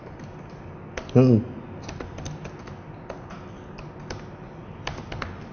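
Laptop keyboard typing: scattered keystroke clicks as a terminal command is entered. About a second in, a brief voiced sound from the typist is the loudest moment.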